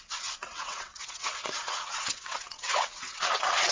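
Plastic-covered diamond painting canvas rustling and crinkling as it is rolled up by hand, a run of irregular scratchy rustles that get louder about two and a half seconds in.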